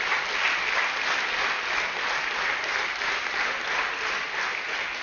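Audience applauding steadily with many hands clapping, easing off slightly near the end.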